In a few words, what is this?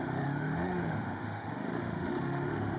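ATV engine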